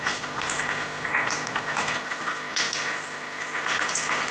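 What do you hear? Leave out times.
Thick spice paste cooking in a non-stick frying pan, spluttering with faint, irregular small pops and clicks.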